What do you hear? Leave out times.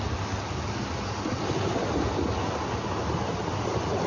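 00 gauge model Class 73 and Class 153 trains running together on a layout: a steady whirring rush of their motors and wheels on the track, swelling and easing a little.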